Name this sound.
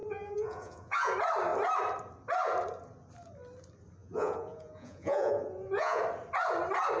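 dog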